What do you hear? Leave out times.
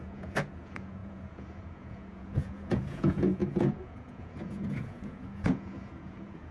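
Plastic clicks and knocks as a clear plastic tray and the drawer of a refrigerator freezer compartment are handled and slid.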